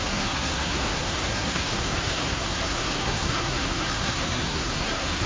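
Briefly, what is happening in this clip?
Steady rain falling on pavement, an even hiss that holds at one level throughout.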